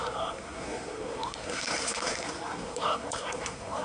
Flughfeld Aspern swimmers and stones, Vienna
artificial lake at the new development site at the former Flughfeld Aspern